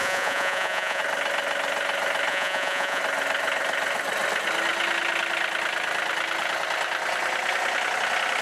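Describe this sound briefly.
A few light knocks and clicks.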